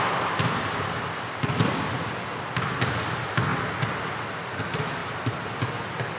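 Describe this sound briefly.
Basketballs bouncing on a hardwood gym floor: about a dozen irregularly spaced thuds, each echoing in the large gym.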